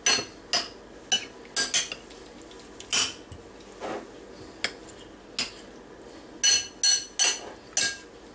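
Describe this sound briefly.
Metal spoon clinking against a ceramic soup bowl as soup is stirred and scooped.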